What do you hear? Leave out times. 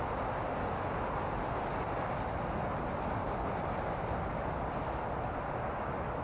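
Steady roar of airliner jet engines.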